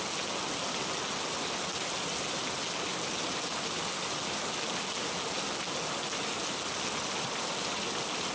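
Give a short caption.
Steady rain falling: an even hiss of rain on hard surfaces, with scattered single drops ticking through it.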